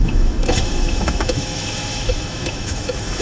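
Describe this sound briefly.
Inside a car rolling to a stop and idling.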